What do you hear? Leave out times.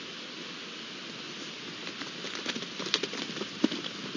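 Red deer hinds moving and feeding on dry ground.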